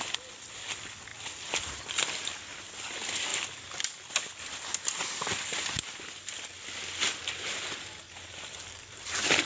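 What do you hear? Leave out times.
Footsteps and bodies pushing through dense undergrowth, with leaves and twigs crackling and rustling constantly as someone hurries over rough, overgrown ground.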